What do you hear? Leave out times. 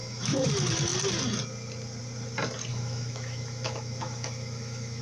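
Electric sewing machine stitching in two short bursts.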